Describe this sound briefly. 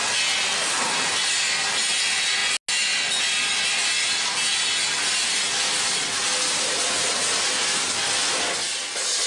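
Automatic snack packaging line running, a loud, steady, dense machine noise.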